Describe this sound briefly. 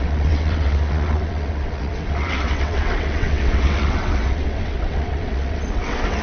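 A train rolling past at close range.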